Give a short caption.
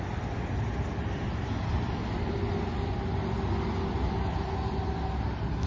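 Gas V8 engine of a Chevrolet Silverado 3500HD dump truck idling with a steady low rumble.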